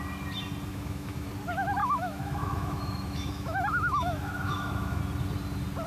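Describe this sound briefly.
Common loon giving its territorial call.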